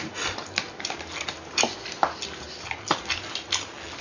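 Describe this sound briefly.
Eating sounds at a table: chopsticks and forks clicking and clinking against bowls and paper noodle cups, with ramen noodles being slurped. Many light clicks.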